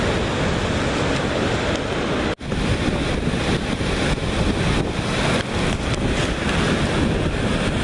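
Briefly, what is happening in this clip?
Rough surf breaking over a rocky reef: a continuous wash of crashing waves and foam, with wind buffeting the microphone.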